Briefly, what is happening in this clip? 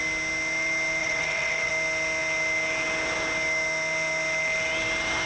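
Electric motor and propeller of a Multiplex FunCub RC model plane, heard from a camera on board.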